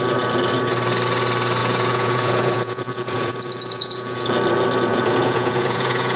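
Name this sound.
bandsaw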